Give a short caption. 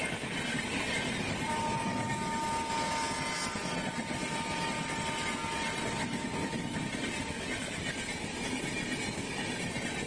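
Indian Railways LHB passenger coaches running past at speed: a steady rumble of wheels on rail with clickety-clack.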